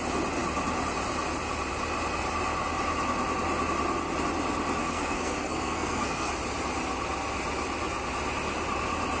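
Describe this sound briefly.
Tractor-driven paddy threshing machine running steadily while threshing, the 42-horsepower tractor engine driving it with an even low drone and a constant whine on top.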